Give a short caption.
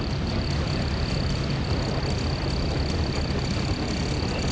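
Motorcycle riding at speed on a race track: engine and wind rushing steadily, with no clear rise or fall in engine pitch.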